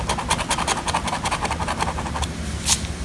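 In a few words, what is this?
scratch-off ticket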